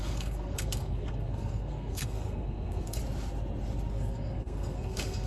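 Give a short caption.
Steady low rumble of a car idling, heard from inside the cabin.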